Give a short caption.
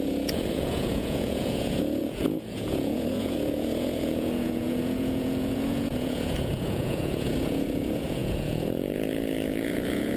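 Dirt bike engine, recorded close up from the rider's position, revving up and down continuously as the bike rides over sand.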